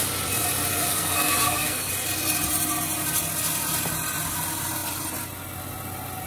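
Band saw cutting through a thick wooden board, the motor running steadily under the hiss of the blade in the wood. About five and a half seconds in, the cut finishes and the hiss drops away, leaving the saw running free.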